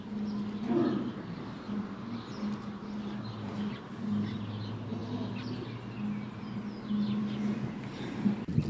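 Birds chirping faintly and sporadically over a steady low hum.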